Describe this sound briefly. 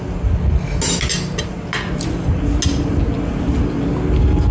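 A metal spoon and fork clinking and scraping against a plate, with a string of sharp, irregular clinks as the last food is scooped up and the cutlery is set down.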